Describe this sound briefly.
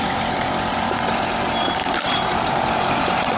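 A distant engine drones steadily at a fixed pitch throughout. Over it come scattered crinkles and clicks of an instant-noodle packet and cup being handled.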